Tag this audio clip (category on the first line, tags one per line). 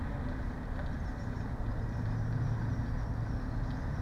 Soundscapes > Nature
alice-holt-forest
data-to-sound
Dendrophone
modified-soundscape
natural-soundscape
nature
phenological-recording
raspberry-pi
sound-installation